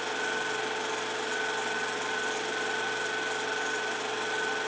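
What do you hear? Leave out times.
Film projector running: a steady mechanical whir with two constant hums, one mid-pitched and one high, over a hiss.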